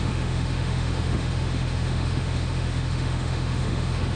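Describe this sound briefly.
Ford Model T's four-cylinder engine running at road speed under heavy wind rush, heard from on board the open car.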